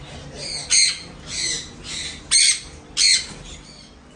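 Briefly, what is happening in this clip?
Conures in breeding cages squawking.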